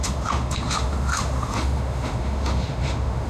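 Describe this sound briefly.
A person biting and chewing food close to the microphone, with many short, sharp crunches.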